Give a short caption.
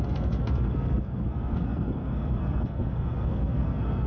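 Steady low rumble of an N700-7000-series Shinkansen train running, heard inside the passenger cabin.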